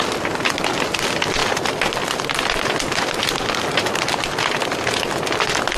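Wood fire burned down to glowing embers, crackling: irregular sharp pops and snaps, several a second, over a soft hiss.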